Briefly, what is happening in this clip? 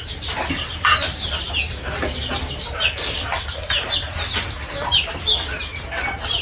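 Chickens clucking in the background, with a few sharp clinks of a spoon against dishes.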